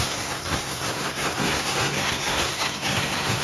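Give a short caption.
Cut zucchini and sugar being shaken together in a plastic oven bag: a steady, dense rustling hiss of plastic and sugar granules.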